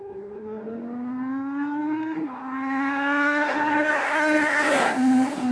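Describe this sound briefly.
Suzuki GSX-R 750 sport bike's inline-four engine accelerating hard toward and past, its revs climbing as it gets louder.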